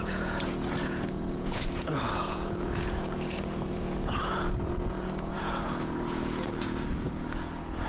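Rusty iron wheel hub and a neodymium fishing magnet knocking and clanking on a handful of occasions as the hub is worked off the magnet, over a steady low mechanical hum.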